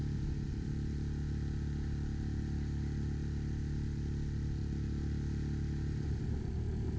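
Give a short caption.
Small outboard motor on an inflatable boat running steadily under way, heard close up, with the rush of its churning wake.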